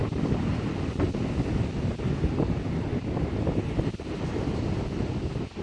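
Heavy storm surf breaking and washing over rocky ledges, a continuous rushing roar of churning water. Wind buffets the microphone throughout.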